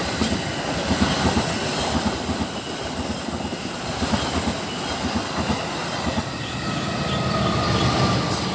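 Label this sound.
train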